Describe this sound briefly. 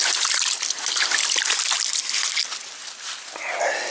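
Crucian carp thrashing in shallow water at the bank.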